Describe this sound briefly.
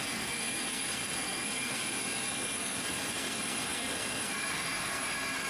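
Coast Guard HH-65 Dolphin helicopter heard from inside the cabin in flight: steady engine and rotor noise with several high whining tones over it. The whine shifts slightly in pitch a few times.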